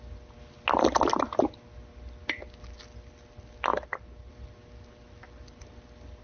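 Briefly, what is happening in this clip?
Water dripping and splattering onto a dried sponge and the wet wooden board under it.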